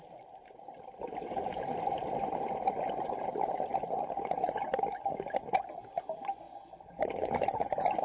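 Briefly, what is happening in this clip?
Scuba diver's exhaled bubbles gurgling and rushing past the microphone in several long bursts, with quieter breaks between breaths, and scattered sharp clicks.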